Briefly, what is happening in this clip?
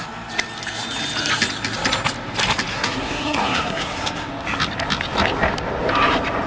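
Instruo Arbhar granular processor playing a glitchy, shifting granular texture of many short clicks and grains. Its settings are being swept by free-running LFOs, and the pattern changes as pin cables are re-plugged in the Lion matrix.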